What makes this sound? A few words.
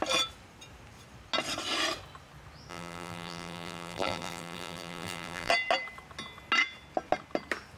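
cleaver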